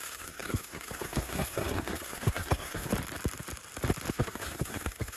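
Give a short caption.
Stick (MMA) welding arc at 70 amps with a 3 mm electrode on a steel strip. A few sharp separate cracks as the arc is struck.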